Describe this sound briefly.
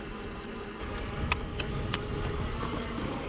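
Electric pedal-drive motor of an Old Town BigWater ePDL+ kayak running steadily on cruise control at about 4 miles an hour, a steady hum over water rushing past the hull.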